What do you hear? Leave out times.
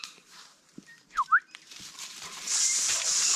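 A person gives a short, loud two-note whistle.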